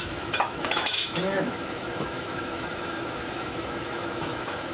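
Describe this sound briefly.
Blacksmith's hammer striking hot steel on an anvil while curving it, hitting it in a different spot each blow.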